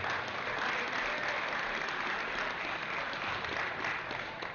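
Crowd applauding, a steady patter of clapping that starts to die down near the end.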